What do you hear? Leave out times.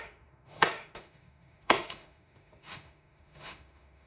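Chef's knife chopping crisp vegetables (cabbage, red pepper, spring onion) on a bamboo cutting board.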